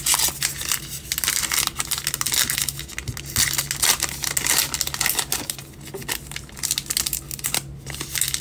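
A foil trading-card pack wrapper being torn open and crinkled by hand, with rapid irregular sharp crackles throughout.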